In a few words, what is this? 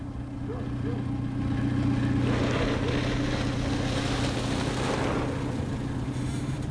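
car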